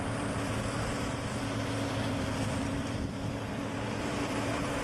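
Crawler crane's engine running steadily as it moves, a constant low drone under a broad mechanical rumble.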